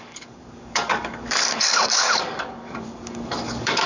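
Cordless power driver with a 10 mm socket backing out bracket screws in short bursts. The motor whine rises through each burst, strongest about one and a half seconds in, with a few clicks between bursts as the socket is moved to the next screw.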